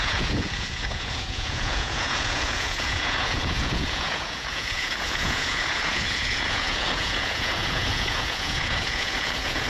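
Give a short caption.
Wind buffeting the helmet-mounted camera's microphone as snowblades run and scrape over packed, groomed snow on a downhill run. The rumble comes in gusts, and a faint steady whine runs under it.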